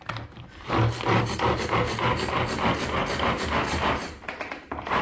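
Hand-powered pull-cord mini chopper mincing chopped onion: quick repeated pulls of the cord spin the blades in a rapid rasping run of strokes, with a brief pause about four and a half seconds in.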